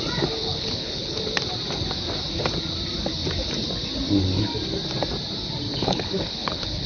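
Crickets trilling steadily at a high pitch, with a few faint clicks and a brief low murmur of a voice about four seconds in.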